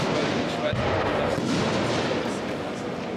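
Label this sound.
fireworks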